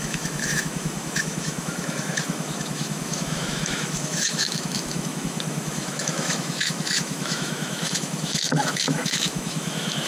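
Oil-soaked pleated paper media of a cut-open Honda motorcycle oil filter being handled and pulled apart by hand: faint rustling and scraping, with a few sharp crackles about four seconds in, twice around seven seconds, and twice near nine seconds.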